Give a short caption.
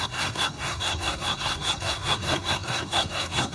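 A folding pruning saw cuts through a lichen-covered branch with quick, even push-pull strokes.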